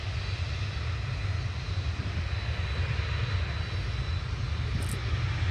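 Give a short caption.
Boeing 767 jet airliner on its take-off roll at take-off thrust: a deep rumble with a steady high engine whine.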